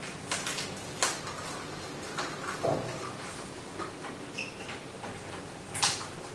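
Paper cups and sellotape being handled: faint scattered crinkles and small taps, with a sharper click about a second in and another about five and a half seconds in.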